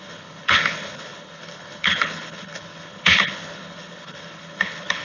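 Three sharp clicks about a second and a half apart, then two faint ones near the end, from a computer being operated close to the microphone as the slide presentation is advanced.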